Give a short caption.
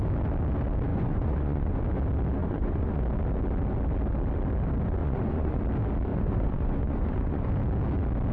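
Steady, very loud rush of riding noise: wind buffeting the microphone over a low vehicle drone, overloaded throughout.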